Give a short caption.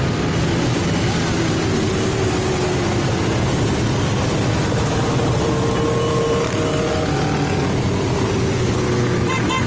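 A long column of motorcycles riding past in a steady mass of engine noise.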